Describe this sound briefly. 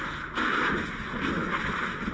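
Steady hissing and rushing noise from inside a burning, smoke-filled house, heard on a firefighter's helmet camera.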